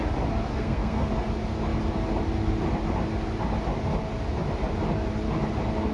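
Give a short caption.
Inside an 8500-series electric train with Hitachi traction motors, above the underfloor air compressor: a steady rumble from the running gear with a level motor hum, the train holding an even speed.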